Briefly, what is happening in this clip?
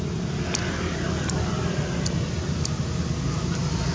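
A vehicle engine running steadily with a low hum.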